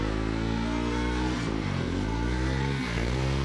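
Motorcycle engine running at high revs under load as the bike is ridden along a rutted dirt trail. Its pitch drops sharply and climbs back about one and a half seconds in, and dips briefly again near the end.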